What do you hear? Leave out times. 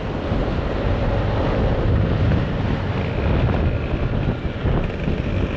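Motor scooter engines running on the road, rising and falling with the throttle.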